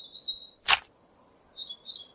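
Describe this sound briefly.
Small birds chirping in short, scattered calls.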